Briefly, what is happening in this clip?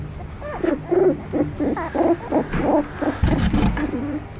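Young puppies whimpering: a string of short, squeaky calls.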